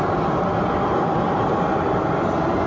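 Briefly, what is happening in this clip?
Model diesel locomotive running along a layout's track with a train of freight wagons, a steady rail-running sound over the background chatter of an exhibition hall.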